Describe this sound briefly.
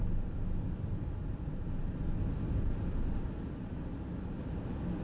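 Car driving slowly through an underground parking garage, heard from inside the cabin: a steady low engine and tyre rumble with small swells in loudness.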